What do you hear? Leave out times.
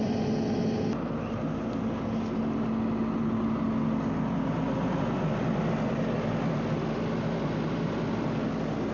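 John Deere 75D hydraulic excavator's diesel engine running at a steady speed, a constant pitched hum with no change in revs.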